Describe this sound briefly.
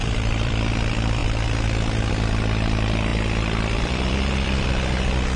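Diesel tractor engine running hard under heavy load as it drags a loaded trailer through soft soil, its pitch dipping and rising several times as the load and throttle change.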